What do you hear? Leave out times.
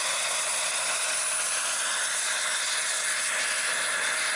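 Turbine engine of a large radio-controlled scale Bell 412 model helicopter running with a steady high whine over the rush of the spinning rotors as it hovers low.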